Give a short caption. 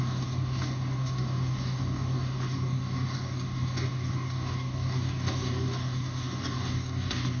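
Same Explorer II 60 Turbo tractor's diesel engine running steadily under load, driving a Maschio Giraffe L 170 side-arm flail mulcher as it chops vegetation, with scattered short knocks through the steady drone.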